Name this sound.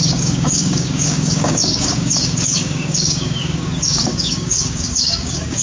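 bird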